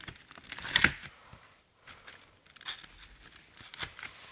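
Short clicks, scrapes and rustles of a cardboard advent calendar being handled while someone works a chocolate out of it, the loudest tear-like scrape about a second in.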